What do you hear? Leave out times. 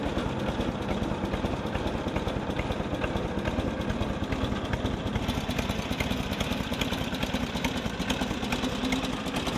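1948 Indian Chief's side-valve V-twin engine ticking over at a steady idle, brought back to running after 40 years laid up.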